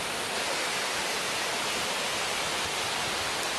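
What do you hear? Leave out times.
Surf washing onto a sandy beach in a steady, even wash of waves.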